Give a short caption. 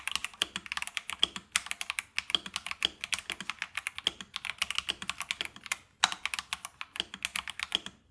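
Typing on mechanical keyboards: first an Epomaker TH66 with Gateron Pro Yellow linear switches, quieter and softer.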